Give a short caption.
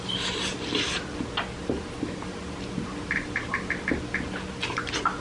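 A man eating Singapore noodles with a fork, chewing close to the microphone: irregular wet mouth clicks and smacks.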